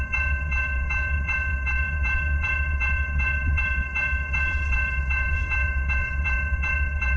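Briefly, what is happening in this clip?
Railroad grade-crossing warning bell ringing steadily in fast, even strokes, over the low rumble of a slow-rolling freight train of covered hopper cars.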